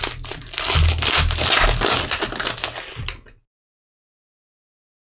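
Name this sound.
foil wrapper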